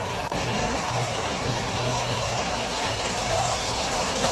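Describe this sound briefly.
Coconut-milk stew of bamboo shoots, saluyot and shrimp simmering in a pan on a still-lit stove: a steady, quiet bubbling hiss with a faint low hum underneath.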